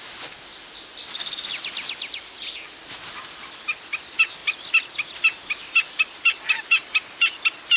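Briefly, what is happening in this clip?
Common snipe giving its repeated 'tück-a tück-a' ground call.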